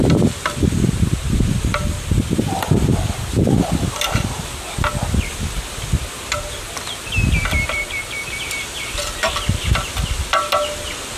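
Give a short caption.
Metal kitchen tongs clicking and clacking against a clay pot and a plastic basket as boiled potatoes are lifted out and dropped in.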